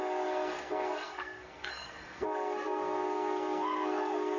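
Locomotive air horn sounding a chord: a short blast at the start, then a longer one held from about two and a half seconds in, over the noise of a passing double-stack freight train.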